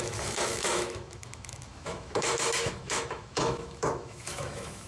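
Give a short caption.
Hand tin snips cutting through thin copper sheet, a run of crisp metallic snips as the blades bite along a curved line to open an outlet hole in a copper gutter. The snips come singly and in quick runs of several.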